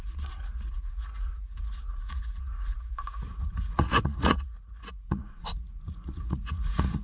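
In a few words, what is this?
footsteps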